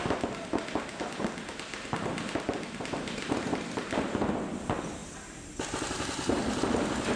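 Paintball markers firing in rapid, irregular pops that echo around a large indoor hall. The shooting eases for a moment a little past halfway, then picks up again.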